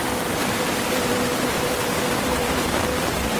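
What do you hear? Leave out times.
Steady, even rushing noise with no distinct bangs from the distant fireworks.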